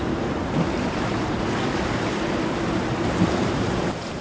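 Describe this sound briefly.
Wind buffeting the microphone over the wash of waves and ship wake.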